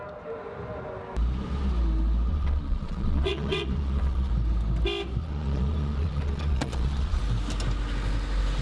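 Heavy low rumble of a car in motion, starting suddenly about a second in. Two short car-horn toots come near the middle, a second and a half apart.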